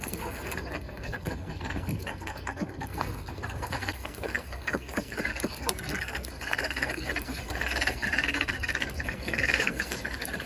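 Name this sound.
duck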